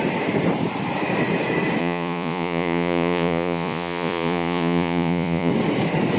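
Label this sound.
train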